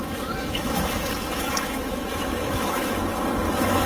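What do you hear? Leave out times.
Steady waterside ambience: calm estuary water lapping softly, with faint distant voices.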